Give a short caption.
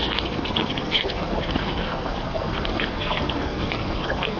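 White-tailed deer wading through a shallow pond.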